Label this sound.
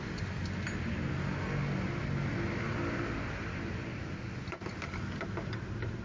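wrench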